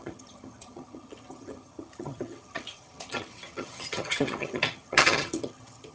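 Plastic K'nex pieces clicking and knocking as they are handled and pushed together on a wooden table, with a louder clatter about five seconds in.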